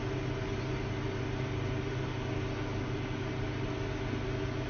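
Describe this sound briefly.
Microwave oven running with a steady low hum.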